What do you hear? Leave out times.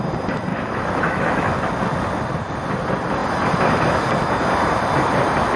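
Freight cars of a manifest train rolling past, a steady rumble of steel wheels on rail with scattered clicks.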